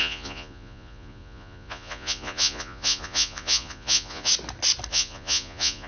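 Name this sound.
brush on fur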